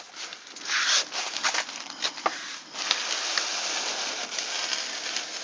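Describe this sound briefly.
Rustling, crinkling and scraping of sealed trading-card boxes and their wrapping being handled and slid about, with light taps and clicks throughout.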